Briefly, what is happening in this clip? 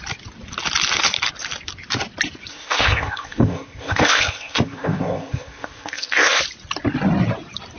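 Wooden canoe being paddled.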